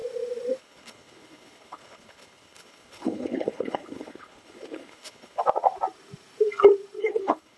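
A taster drawing red wine into the mouth with a short steady slurp, then swishing and gurgling it in the mouth in several bursts, with a few light knocks as the glass is set down and a metal spit cup is picked up.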